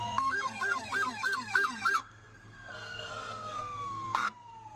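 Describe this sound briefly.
Several emergency-vehicle sirens, from police and fire vehicles, sound together in overlapping wails whose pitches rise and fall.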